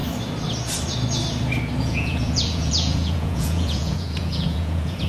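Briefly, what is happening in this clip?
Birds chirping.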